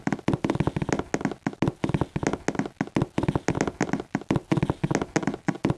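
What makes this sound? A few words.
tapping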